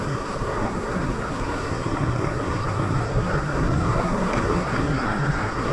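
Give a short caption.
Lyric Graffiti electric bike riding along, its motor giving a low hum and a faint whine that climbs slowly in pitch as the bike gathers speed, under a steady rush of wind and tyre noise.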